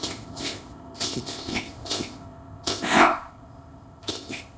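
West Highland white terriers playing, making a run of about a dozen short, sharp yaps and huffs. One louder bark comes about two and a half seconds in.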